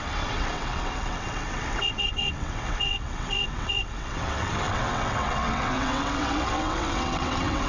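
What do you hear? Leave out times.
KTM Duke 390 single-cylinder motorcycle running at speed under a steady rush of road and wind noise.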